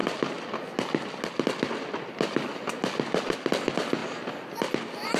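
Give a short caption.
Aerial fireworks going off in a rapid, irregular barrage of sharp bangs and crackles, many shots in quick succession.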